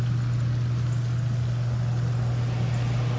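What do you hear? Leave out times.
Steady low mechanical hum from a running motor or engine, unchanging throughout.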